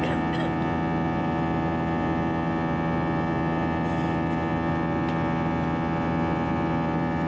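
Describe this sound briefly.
Airbus A321 jet engines heard from inside the cabin during the climb after takeoff: a loud, steady drone made of several even tones over a rushing noise.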